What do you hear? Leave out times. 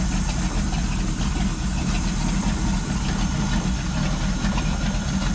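Donzi 18's NASCAR V8 with a carburettor, idling steadily with a deep, even rumble.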